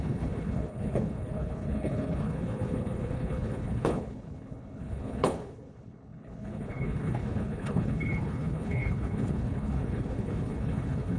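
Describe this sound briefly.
Amada press brake running with a steady hum as it cold-bends a thick armor plate in a vanadium forging die.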